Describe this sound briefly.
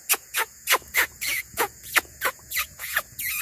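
Swiftlets calling overhead.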